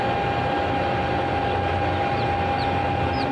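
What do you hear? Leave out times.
Short, high peeps from newly hatching Australorp chicks, scattered throughout, over a steady mechanical hum with a fixed tone.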